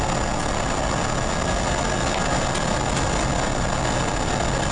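Steady rushing noise on a Boeing 777 flight deck in flight, airflow and engine noise, with a thin high-pitched whine over it.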